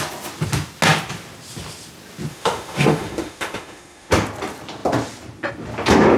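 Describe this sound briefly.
Household doors and kitchen cupboards being opened and shut: a string of knocks and clicks.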